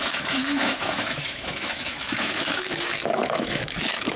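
Snack packaging and a cardboard box being handled: a dense run of crinkling and rustling, with a few sharper knocks from about three seconds in.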